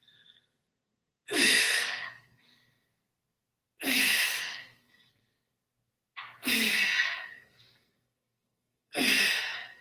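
A woman's forceful exhalations, one for each rep of a dumbbell reverse fly. There are four, each about a second long and about two and a half seconds apart.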